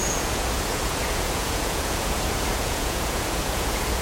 Morasko nature reserve - forest clearing
autumn wind brings down lots of leaves, branches and acorns. this a quite spacious area of the forest, not too many bushes near the forest floor. quite nice to listen to wind playing among trees (roland r-07 internal mics)